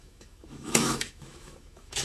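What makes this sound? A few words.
box cutting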